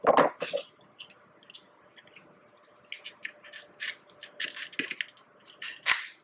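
Close-miked wet chewing and lip-smacking while eating king crab meat, mixed with small clicks and cracks of crab shell being picked apart. A sharper, louder smack or crack comes about five and a half seconds in.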